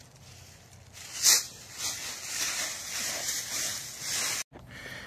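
Dry leaves and grass rustling and crackling as a dog roots and noses around an old pumpkin, with one sharper crunch about a second in. The rustling breaks off abruptly near the end.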